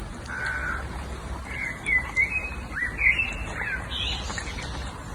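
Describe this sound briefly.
A bird calling.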